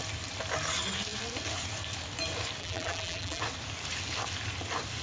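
Oyster meat and ginger-garlic paste sizzling in a metal kadai as they are sautéed. A metal spatula stirs and scrapes against the pan in short strokes about once a second.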